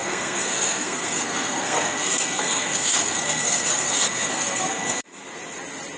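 Steady street and market background noise, a mix of traffic and bustle, with a few small clicks. It drops off abruptly near the end to a quieter hum.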